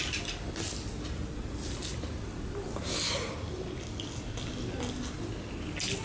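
Fingers mixing rice with mashed tomato bhorta on a steel plate: wet squishing and fingertips scraping and clicking on the metal, in short bursts. About three seconds in, a mouthful is taken and chewed.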